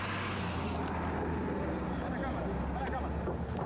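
Steady low hum of a motor vehicle engine and road noise heard inside a car's cabin, with faint voices; the hum drops away shortly before the end.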